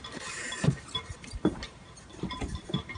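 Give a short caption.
Metal fittings of a sailboat's outboard engine bracket and deck hardware clinking and knocking as they are handled: about eight sharp irregular clinks.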